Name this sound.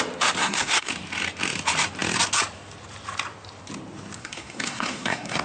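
handling noise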